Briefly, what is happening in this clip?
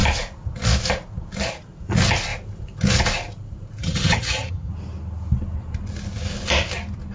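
Kitchen knife dicing an onion on a wooden cutting board.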